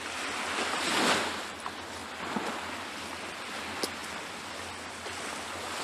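Small Baltic Sea waves washing onto the sandy shore, rising and falling in two slow swells, with a light wind on the microphone.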